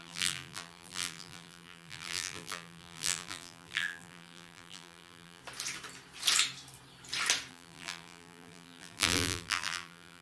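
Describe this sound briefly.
Common blackbird bathing in a shallow plastic tub of water.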